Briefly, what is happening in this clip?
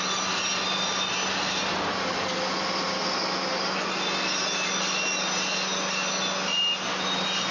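Heavy demolition excavator working, its diesel engine a steady drone under load while its demolition jaws crush the concrete deck, with grinding and high metallic squeals from concrete and steel.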